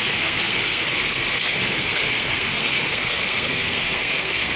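Heavy rain falling steadily, pattering on a plastic sheet roof overhead.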